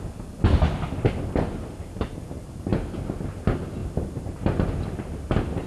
Lange Str., Hamm, Germany - first day of year
Nordrhein-Westfalen, Deutschland, 1 January 2015